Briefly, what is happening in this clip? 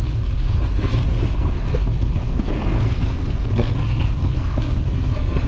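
Quad bike engine running steadily while riding a rutted dirt track, with wind buffeting the microphone and scattered short knocks from the bumps.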